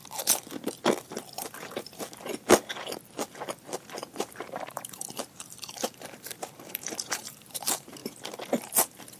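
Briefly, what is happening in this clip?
Close-miked biting and chewing of pan-fried gyoza, their fried skins crunching crisply, with wet mouth sounds between bites.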